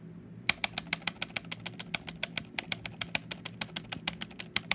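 The numpad zero key of a white Apple keyboard being hammered repeatedly. After a short pause it gives rapid, sharp clacks, about eight a second.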